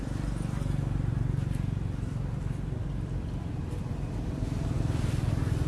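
A motor engine running, a steady low hum that swells about a second in and again near the end.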